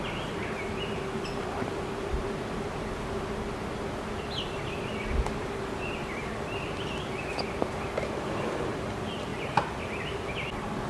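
Steady buzzing hum of flying insects at a bear bait site, with a few sharp clicks, the loudest about nine and a half seconds in, and short high chirps in between.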